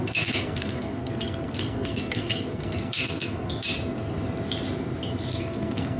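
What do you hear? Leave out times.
Metal kitchen utensils clinking and clacking as a garlic press is handled, a few sharper clacks standing out.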